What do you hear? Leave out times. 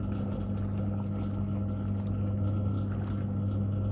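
Vintage Hoover 0307 washing machine running: the pulsator's electric motor gives a steady hum while it churns the soapy water in the tub.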